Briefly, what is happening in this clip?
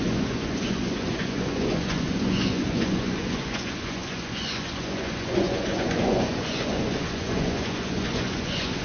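Steady rain falling, with thunder rolling and rumbling several times.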